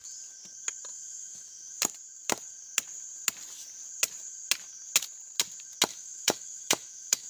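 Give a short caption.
Machete chopping small wooden sticks.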